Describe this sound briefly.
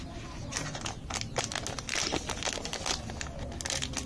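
Plastic candy wrappers crinkling and tearing as they are opened by hand.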